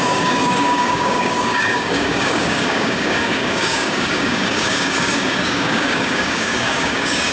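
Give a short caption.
A train of passenger coaches rolling past, steel wheels on rail.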